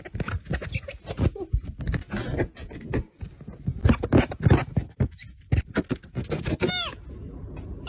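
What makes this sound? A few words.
kitten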